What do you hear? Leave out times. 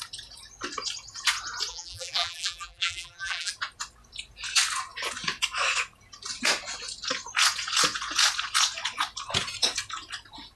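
Eating sounds: wet squishing and smacking as rice and kadhi are mixed and eaten by hand, broken by sharp clicks and crackles.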